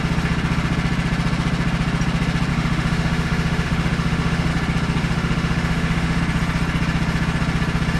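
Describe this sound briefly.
Woodland Mills portable bandsaw sawmill's engine running at a steady speed while the saw is not cutting.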